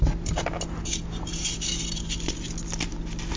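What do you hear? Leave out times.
Hands crushing and crumbling pressed blocks of a chalky powder mix (gym chalk, baby powder, corn starch and baking soda): dense, crispy crackling and crunching with soft powdery crumbling, over a steady low hum.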